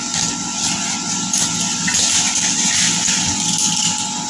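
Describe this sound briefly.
Clear packing tape being picked at and peeled off a cardboard box, with irregular crackling and scratching of tape and cardboard and a few louder snaps. A steady hum runs underneath.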